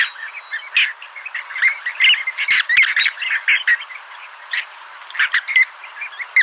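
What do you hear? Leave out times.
A dense, unbroken chatter of many birds calling at once, short sharp calls overlapping one another with no pause, as played from a recording used as a hunting call.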